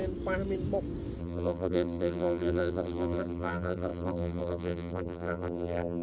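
A man talking steadily over a constant low hum.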